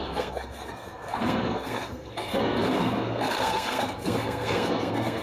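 Hand mixing grated dry coconut into a roasted-semolina and sugar filling in a steel bowl: a faint, dry rustling and rubbing that comes in a few stretches.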